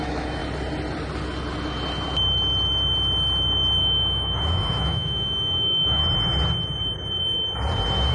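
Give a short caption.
A steady high-pitched dash warning buzzer sounds throughout in the cab of an old Mack RD dump truck.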